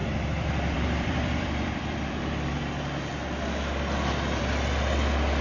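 Heavy diesel tractor-trailer with a loaded flatbed trailer climbing a mountain grade past the listener: a steady low engine drone under tyre and road noise, growing a little louder near the end.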